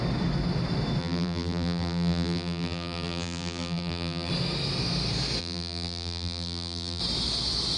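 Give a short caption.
Taiwan Railway EMU900 electric multiple unit standing in an underground station.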